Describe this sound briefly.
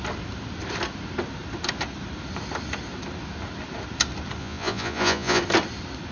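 Tubular lock pick turning in a tubular cam lock, giving light, scattered metal clicks.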